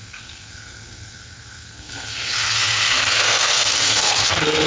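Batter-coated potato patties (aloo tikki) sizzling in hot oil in a frying pan. The first couple of seconds are nearly quiet; about two seconds in a steady sizzle starts as another patty goes into the oil, and it quickly grows louder and holds.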